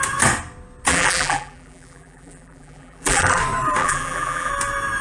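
Hyundai HGN16 air circuit breaker tripping through its undervoltage release: a light click, then a loud mechanical clack as the breaker opens. About two seconds later comes a second loud clack, after which a steady electrical hum sets in.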